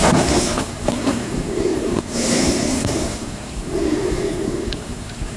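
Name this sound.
rifle bolt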